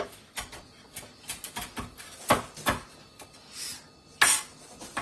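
Knife knocking and scraping on a cutting board while chopping and gathering chopped cilantro: irregular sharp taps, the two loudest about two and two and a half seconds in, with a couple of short scrapes later.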